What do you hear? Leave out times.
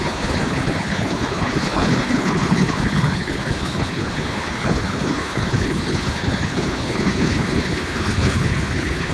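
Freight train tank cars rolling past close by, the steel wheels rumbling and clattering steadily on the rails.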